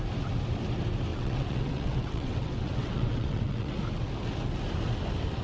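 Heavy rain and road spray on a car at highway speed, heard from inside the cabin: a loud, steady rush of water and tyre noise.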